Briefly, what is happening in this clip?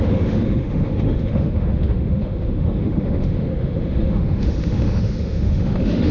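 Wind buffeting the microphone of a camera mounted on a mountain bike as it is ridden: a steady low rumble, with occasional clicks and rattles from the bike.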